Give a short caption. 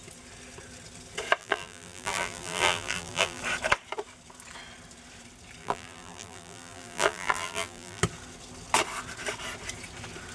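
Kitchen knife cutting red bell peppers and onion on a wooden cutting board: irregular taps and knocks of the blade against the board.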